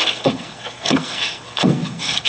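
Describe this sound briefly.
Circular saw cutting an LP SmartSide engineered-wood siding panel.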